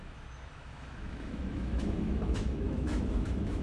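Hand pallet truck rolling a loaded pallet across the floor of a lorry's box body: a low rumble that grows from about a second in, with a few sharp clicks and rattles in the second half.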